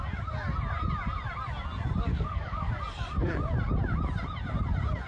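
Several emergency-vehicle sirens wailing at once: quick, repeating rising-and-falling sweeps overlapping at different pitches, over a steady low rumble.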